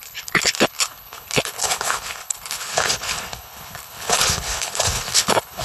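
Footsteps crunching on a thin layer of fresh snow over leaf litter and twigs, irregular crunches starting about a second in.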